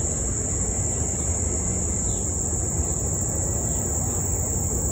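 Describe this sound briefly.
A steady chorus of summer insects: a continuous high-pitched buzz that never breaks, over a low background rumble.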